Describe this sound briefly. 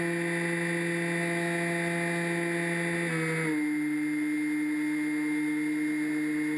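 FPV drone's electric motors and propellers whining steadily in flight.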